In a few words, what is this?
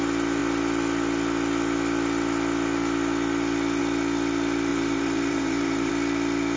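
air compressor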